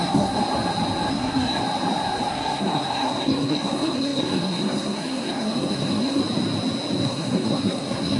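CNC metal spinning machine running with its spindle turning the mold: steady mechanical noise with a high, even whine and a lower tone that stops about three seconds in.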